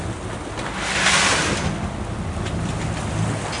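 Boat engine running low and steady under wind on the microphone, with waves washing against the hull; a louder rush of water swells about a second in and fades before the two-second mark.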